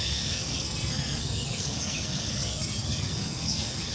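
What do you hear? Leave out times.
Forest ambience: many small birds chirping in quick, repeated notes over a steady high insect hum.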